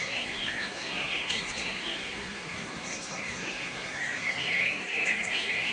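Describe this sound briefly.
Many small songbirds chirping and twittering together in quick overlapping high notes, over a faint steady hiss.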